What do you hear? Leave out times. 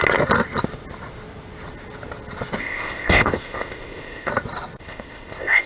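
A drop net being lowered and hauled up on its rope by hand.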